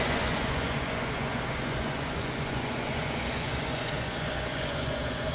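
Airbus A319 jet engines: a steady low rumble under a broad hiss, slowly fading as the airliner moves away down the runway.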